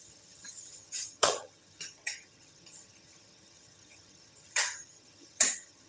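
A handful of short, sharp clicks and taps from a calculator and a whiteboard marker being handled, about six in all. The loudest come about one and a half seconds in and again near the end.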